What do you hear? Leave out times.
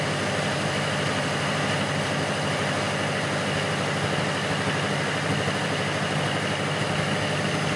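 Large Caterpillar diesel generator set's engine running steadily, a deep, even drone.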